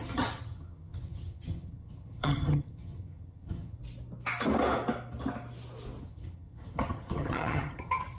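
Kitchen clatter of jars and dishes being handled and set down, with several separate knocks and clinks over a steady low hum.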